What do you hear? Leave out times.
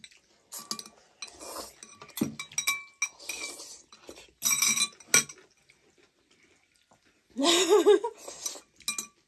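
Metal forks and spoons clinking against glass bowls of thukpa noodle soup during fast eating, with noodles being slurped between the clinks.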